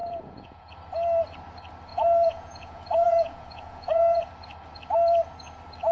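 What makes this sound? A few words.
wild dog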